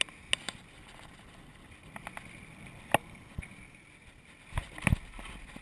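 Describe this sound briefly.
Mountain bike coasting downhill, rattling and clattering with sharp irregular clicks and knocks as it rolls over bumps in the road and trail, over a steady hiss of tyres and wind.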